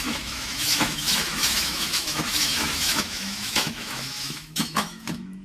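Coffee beans rattling and scraping against a stainless steel tin as a hand stirs and scoops through them. Near the end an electric coffee grinder starts suddenly and runs with a steady whir as it grinds the beans.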